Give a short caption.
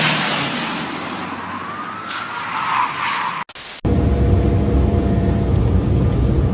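An emergency vehicle siren wails slowly up and down.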